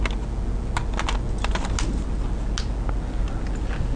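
Irregular clicks from Meike automatic extension tubes and a kit lens being twisted onto a Sony E-mount camera's bayonet mount, with the loudest click about two seconds in.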